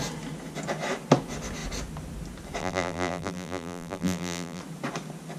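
Small knife blade sawing through the end of a stiff, layered nylon EDC belt: a run of irregular scratchy strokes, with one sharper snap about a second in.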